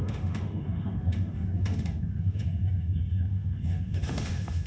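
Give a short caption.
Cabin of a GAZelle Next minibus under way: its Evotech engine runs with a steady low drone under road noise, with scattered light rattling clicks.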